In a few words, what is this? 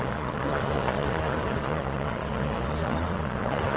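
wind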